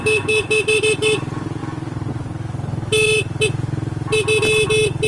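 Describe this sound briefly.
A small motorcycle engine running steadily on the move.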